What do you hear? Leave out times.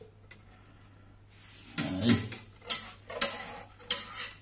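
Wire whisk knocking and scraping against the inside of a saucepan while the last of a thickened chocolate custard is cleared out of it. The knocks are irregular.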